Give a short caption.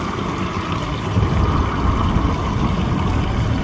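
Steady outdoor noise on a small fishing boat on a lake.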